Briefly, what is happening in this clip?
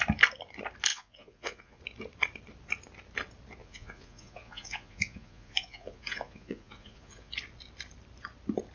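Close-miked mouth chewing a mouthful of fish roe, a dense run of small wet pops and clicks as the eggs burst between the teeth, with a few louder snaps.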